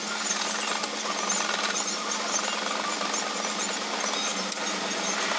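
Pencil scratching and rubbing on paper in continuous shading strokes, over a steady low hum.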